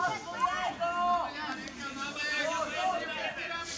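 Young footballers shouting and calling to one another on the pitch, several high-pitched voices overlapping.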